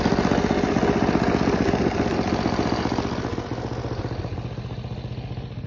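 Ariens snowblower's engine running with a fast, even firing beat, growing gradually quieter after about three seconds.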